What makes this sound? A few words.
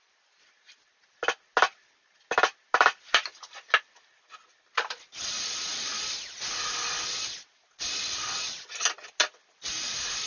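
cordless drill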